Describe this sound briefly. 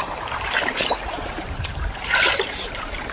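Small water lapping at the shoreline, with a few light clicks scattered through.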